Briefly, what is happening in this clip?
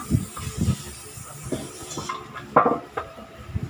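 Metal tools and engine parts clinking and knocking, a dozen or so sharp, irregular clinks with brief ringing, while a Toyota 4A cylinder head is being dismantled.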